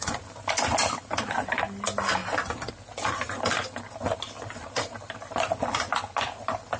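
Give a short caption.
Green-lipped mussel shells clattering against each other and the pot as they are stirred with a wooden spatula: quick irregular runs of hard clicks.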